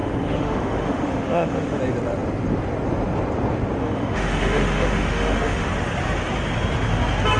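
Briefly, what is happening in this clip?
Street traffic noise with people's voices in the background.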